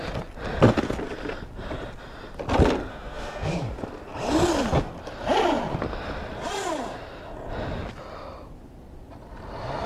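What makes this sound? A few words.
RC truck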